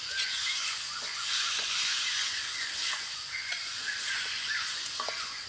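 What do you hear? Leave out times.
Chili, aromatics and octopus stir-frying in oil in a steel wok: a metal ladle scrapes and clinks against the wok while the food sizzles.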